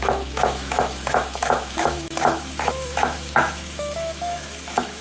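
Large kitchen knife chopping a celery stalk on a wooden cutting board: quick, even chops about three a second, stopping about three and a half seconds in, with one more chop near the end.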